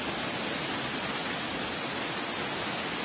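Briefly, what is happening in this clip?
Steady rush of falling water, an even hiss without any change in level.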